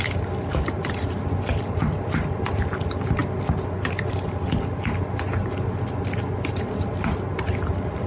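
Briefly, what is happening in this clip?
Plastic spoon stirring raw ground chicken and egg in a bowl.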